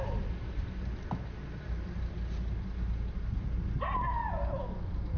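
A dog barks twice, about four seconds apart; each bark is a short cry falling in pitch. A steady low rumble runs underneath.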